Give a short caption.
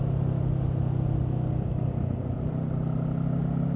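Kawasaki Z650's parallel-twin engine through a Leo Vince EVO carbon exhaust, running at a steady cruise.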